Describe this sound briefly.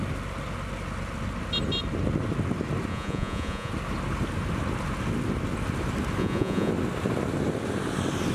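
Komatsu GD625A motor grader's diesel engine running as the grader drives over wet gravel.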